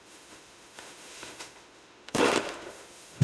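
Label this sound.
bang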